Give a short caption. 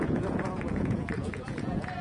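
Spectators talking in the stands, several voices overlapping and indistinct, with scattered small clicks.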